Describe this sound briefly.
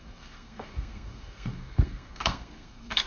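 Scattered light clicks and knocks of small plastic paint bottles and their caps being handled and opened, with a plastic tray set down on the work table.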